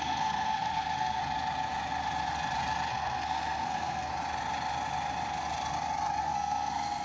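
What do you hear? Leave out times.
Combine harvester running steadily as it cuts paddy: a continuous engine drone under a steady high whine from the machine.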